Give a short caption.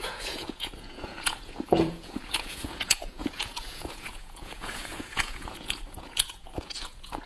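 A person biting and chewing boiled tiger prawn meat close to a clip-on microphone: a steady run of small mouth clicks and smacks.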